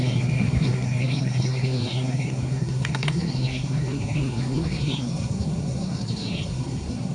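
Small birds chirping in repeated quick series, over a steady low hum.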